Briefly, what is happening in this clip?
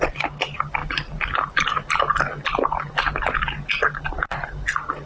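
Close-miked crunchy chewing of a tough piece of raw seafood: a quick, irregular run of crisp clicks.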